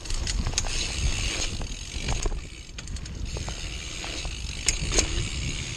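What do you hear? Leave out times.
Bicycle ridden fast down a dirt trail: tyres crunching and hissing over the dirt, with sharp clicks and rattles from the bike as it hits bumps, under a heavy low rumble of wind on the camera's microphone.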